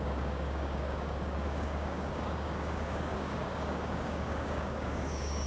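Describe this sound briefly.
Steady wind rush and motor-and-propeller drone picked up aboard a Multiplex TwinStar, a twin-electric-motor RC plane, in flight.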